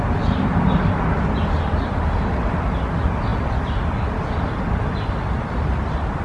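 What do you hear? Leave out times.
Steady outdoor background rumble, heaviest at the low end, with faint high chirps now and then.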